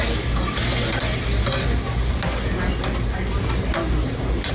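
Bananas sizzling in a sauté pan over a tableside burner while they are stirred, with a metal utensil clicking sharply against the pan about six times.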